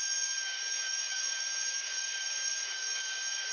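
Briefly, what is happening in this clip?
Electric angle grinder fitted with a hook-and-loop sanding pad, running with a steady high whine while wood is sanded against the disc.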